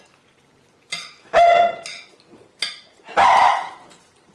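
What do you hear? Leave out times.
Dog barking.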